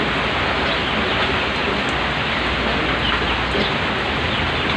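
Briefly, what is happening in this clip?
Steady rain falling on a wet gravel road and on leaves, with a few short bird chirps here and there.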